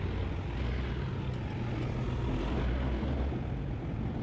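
A motor running steadily with a low, even drone, and a faint click about one and a half seconds in.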